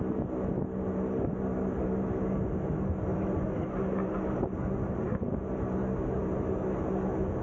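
Electric rack-and-pinion mountain train running at a steady pace, a constant drone of motors and gearing over the rumble of the wheels.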